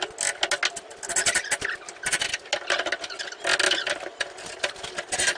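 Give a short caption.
Wooden boards being handled and fitted onto a steel-framed mezzanine floor: irregular knocks, scrapes and creaks of wood against wood and metal.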